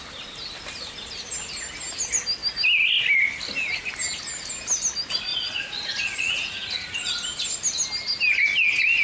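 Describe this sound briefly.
Birdsong.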